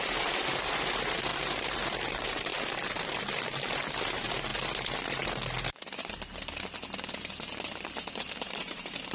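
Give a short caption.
Rain falling steadily, a dense hiss scattered with drop ticks.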